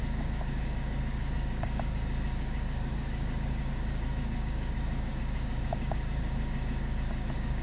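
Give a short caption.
Car engine idling steadily, with a few faint clicks here and there.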